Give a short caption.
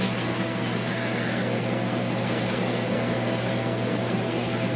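Steady low hum of running reef-aquarium equipment (pumps and powerheads).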